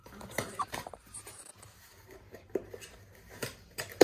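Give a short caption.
Handling noises: scattered light taps, clicks and rustles.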